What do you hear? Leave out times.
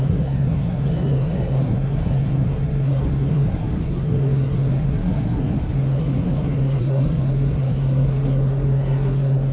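Single-engine piston propeller plane at takeoff power, heard from inside the cabin, a loud steady drone.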